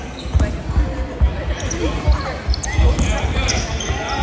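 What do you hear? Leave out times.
A basketball dribbled on a wooden sports-hall court, with repeated bounces and players' and spectators' voices echoing in the large hall.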